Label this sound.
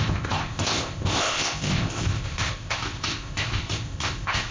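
lipstick applicator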